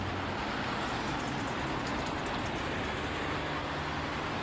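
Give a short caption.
Busy city street traffic: cars and buses passing electric trams, a steady rumble and tyre hiss.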